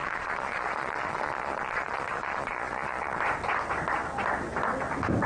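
Audience applauding, many separate hand claps running together steadily.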